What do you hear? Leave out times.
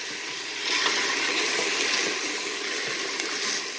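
Mirepoix of chopped carrot, celery and onion sizzling in olive oil in a stainless steel pot, being stirred.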